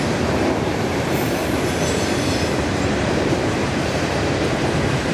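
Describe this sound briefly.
Norfolk Southern mixed freight train rolling past at close range: a loud, steady rumble of steel wheels on the rails with occasional sharp clicks from the cars.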